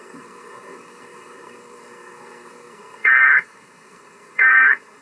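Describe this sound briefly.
Emergency Alert System SAME end-of-message code.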